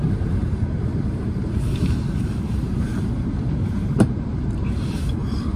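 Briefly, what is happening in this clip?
Steady low rumble of a passenger train running, heard on board.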